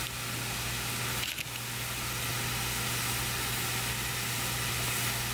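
Brook trout fillet frying skin-down in butter in a cast-iron skillet, a steady sizzle, with a low steady hum beneath it.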